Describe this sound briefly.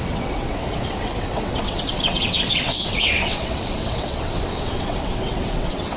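Birds chirping and calling.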